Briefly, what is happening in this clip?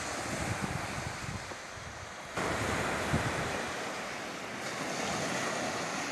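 Small surf washing onto a sandy beach, with wind buffeting the microphone.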